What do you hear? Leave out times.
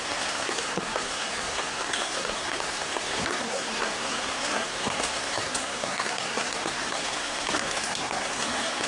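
Heavy rain falling steadily.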